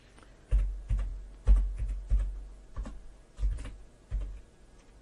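Computer keyboard keystrokes typing values into fields: about a dozen irregular taps, each with a dull low thump, that stop about four and a half seconds in.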